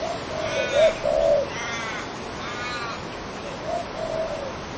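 A dove cooing low in two phrases, one early and one near the end, while another bird gives three short arching calls about a second apart, over a steady rush of wind in trees.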